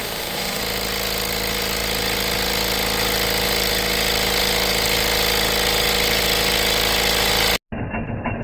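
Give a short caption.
Wilesco D14 model steam engine running fast: a steady hiss with a steady hum that grows slightly louder.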